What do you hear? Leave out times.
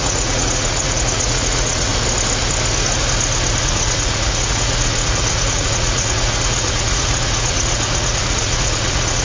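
Stock 2.1-litre water-cooled flat-four (wasserboxer) engine of a 1991 VW Vanagon idling steadily.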